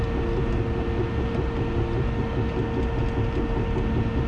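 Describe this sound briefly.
Cat D5N XL bulldozer's diesel engine running hard under load, heard from inside the cab, with a steady whine over the low rumble while it pushes dirt.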